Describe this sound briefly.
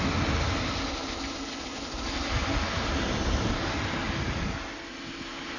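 Craftsman V20 compact fan running at speed: a steady rush of air with a faint motor hum, the airflow buffeting the microphone with a low, uneven rumble.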